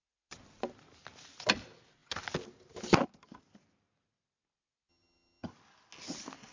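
Irregular sharp knocks and clatter, a busy cluster of about three seconds and then a shorter one near the end, with dead silence before and between.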